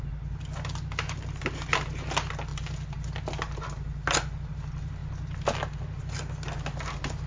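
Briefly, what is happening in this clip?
A steady low hum with irregular sharp clicks and taps over it.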